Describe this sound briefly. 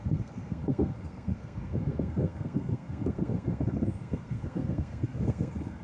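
Low, uneven rumble inside a car's cabin as it creeps in stop-and-go traffic: the car's engine and running noise, heard from the dashboard.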